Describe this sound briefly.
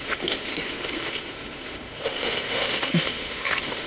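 Dry leaves and twigs crackling and brushing against clothing and gear as a person pushes on foot through dense forest undergrowth.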